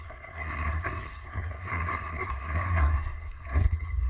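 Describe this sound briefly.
Water rushing and splashing against a board-mounted GoPro in its waterproof housing as a stand-up paddleboard moves through the water, over a steady low wind rumble on the microphone. The level rises and falls in uneven surges.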